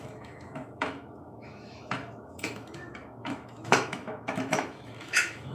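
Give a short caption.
Stovetop pressure cooker's metal lid being twisted loose and lifted off after the steam has been let out: about ten irregular metal clicks and knocks.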